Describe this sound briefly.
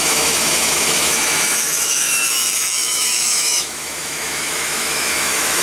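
Handheld rotary tool with a small abrasive cutoff wheel grinding through copper-clad circuit board, a continuous harsh grinding hiss.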